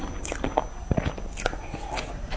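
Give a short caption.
Close-miked biting and chewing of a flaky baked pastry: crisp crunches and wet mouth clicks.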